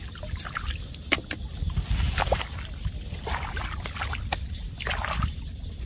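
Hands digging and scooping in wet mud at the water's edge: squelching mud and sloshing, splashing muddy water, with many irregular wet clicks and splashes over a low steady rumble.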